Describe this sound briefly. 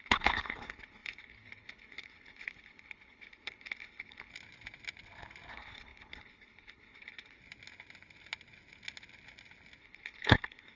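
Muffled underwater noise heard through a GoPro Hero2's sealed waterproof housing as it moves along the seabed.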